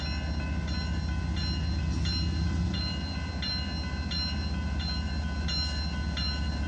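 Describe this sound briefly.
Diesel freight locomotive horn sounding for a grade crossing.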